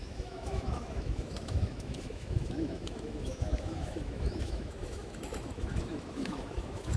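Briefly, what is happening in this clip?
Open-air ambience of a city square on foot, with faint bird calls over a low, uneven background.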